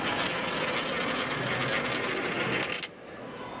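A coin rolling around a spiral coin-donation funnel, a steady rolling whirr that stops suddenly about three seconds in as the coin drops through the centre hole.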